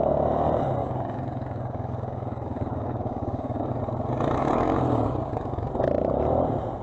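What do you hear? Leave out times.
Quad bike (ATV) engine running while riding over snow, rising and falling with the throttle in repeated surges.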